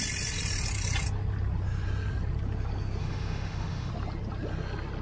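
A 50 hp outboard motor running steadily at slow trolling speed, a low even hum. A high hiss stops about a second in.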